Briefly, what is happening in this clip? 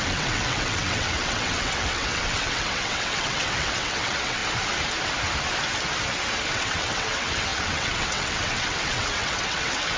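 Heavy rain pouring steadily, with low rumbles of thunder swelling up a few times.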